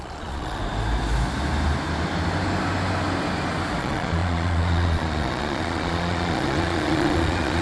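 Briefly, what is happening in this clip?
Class 155 Sprinter diesel multiple unit pulling away from the platform under power: its underfloor diesel engines rev up and the sound grows steadily louder as the train accelerates and draws past, with rising wheel and rail noise.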